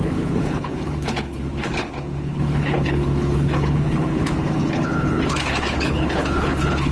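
Diesel engine of a CAT 304E CR mini excavator running steadily under hydraulic load, with knocks and scrapes as the bucket digs into dirt and roots. A short high tone sounds a few times near the end.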